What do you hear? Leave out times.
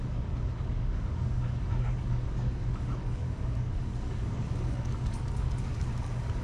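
Steady low rumble with an even hiss over it, the outdoor background noise of a store parking lot.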